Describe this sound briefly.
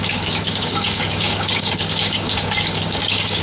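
Aubergine slices shallow-frying in hot oil at about 170 °C, sizzling and crackling steadily as they are turned in the pan.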